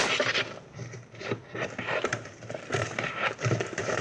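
Spoon stirring foamy homemade slime in a plastic bowl: a scraping stir at the start, then quick wet clicks and crackles that come thicker and faster in the second half.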